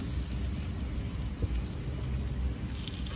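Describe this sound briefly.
Burgers frying on a flat steel griddle with a steady sizzle. Metal spatulas scrape and click against the hot plate many times.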